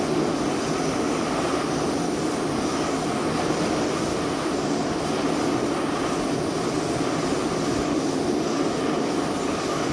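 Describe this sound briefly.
1974-built Soviet Ezh3 metro train running at speed through an underground tunnel between stations, heard from inside a carriage: a steady, loud noise of wheels on rails and running gear.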